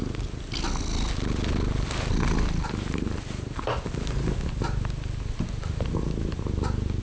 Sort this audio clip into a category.
Sound effects > Animals